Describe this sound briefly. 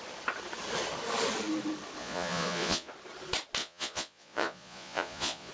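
Workshop work sounds.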